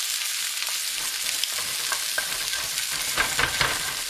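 Frozen peas and diced carrot frying with scrambled egg in a hot pan, sizzling steadily while being stirred, with utensil scrapes and knocks against the pan. A louder run of scraping comes about three and a half seconds in.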